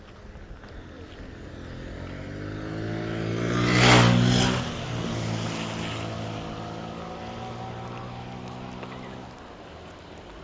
Chigorodó, Chigorodó, Antioquia, Colombia - Se vino la lluvia
Getting caught by the rain while walking from the school to the hotel. The rain came in, remained and kept going.
Zoom H2n
Stereo Headset Primo 172
6 December 2014, 10:27